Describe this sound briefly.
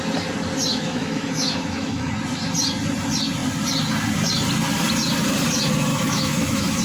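Baby poultry chicks peeping.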